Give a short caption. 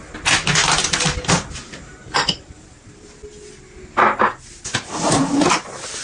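Kitchen handling sounds: a string of irregular sharp taps, clinks and knocks as eggs are cracked into a glass measuring jug, their shells handled and broken open, with the glass and a metal whisk clinking.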